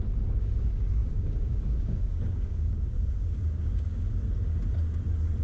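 Truck driving along a gravel road, heard from inside the cab: a steady low rumble of engine and tyres.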